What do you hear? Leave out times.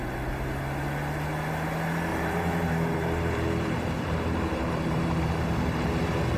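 Engine of a vintage sedan running steadily as the car drives along a dirt road, with tyre and road noise.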